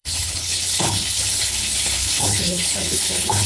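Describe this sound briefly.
Water droplets sizzling and spitting in a hot aluminium kadai heating on a gas stove, over a steady low hum, with four short knocks.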